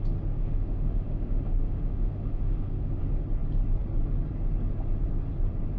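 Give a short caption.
Indesit washing machine on the spin after the first rinse: the drum turning with a steady motor hum and low rumble, and a few faint ticks now and then.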